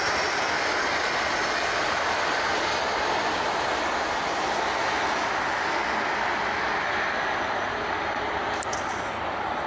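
Thai Airways wide-body airliner's jet engines: a steady broad roar that slowly fades as the aircraft rolls along the runway.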